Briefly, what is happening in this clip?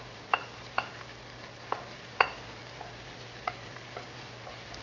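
A spoon clicking and tapping against the rim of a pan as vegetables are added to a simmering chicken filling, a quick run of sharp clicks that thins out.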